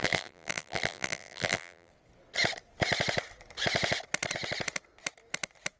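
Airsoft electric rifle, a G&G CM18, firing on full auto in a string of short bursts, each a rapid rattle of shots, with single shots spaced apart near the end.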